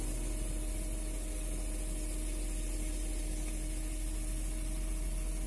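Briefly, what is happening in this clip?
Fishing boat's engine running with a steady drone.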